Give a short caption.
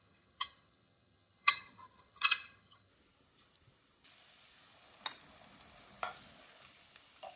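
Kitchenware clinking and clattering.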